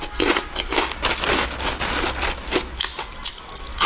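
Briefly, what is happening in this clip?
Close-miked crunching and chewing of crispy fried ridged tube-shaped flour snacks, with many sharp, irregular crunches as each mouthful is bitten and chewed.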